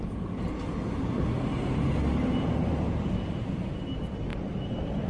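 Steady low background rumble, swelling a little in the middle, with a faint thin high tone and a single sharp click near the end.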